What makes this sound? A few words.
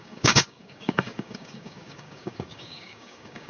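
knocks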